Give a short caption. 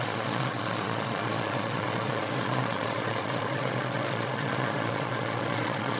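1973 Ski-Doo Elite snowmobile's two-stroke engine idling steadily, an even hum with no revving.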